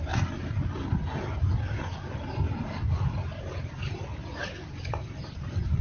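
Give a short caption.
Uneven low rumbling, with a few faint clicks and taps of a thin stick working inside the open end of a bamboo tube.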